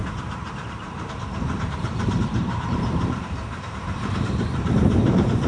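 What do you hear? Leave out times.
Small narrow-gauge steam locomotive running with a steady hiss of steam and faint low knocks.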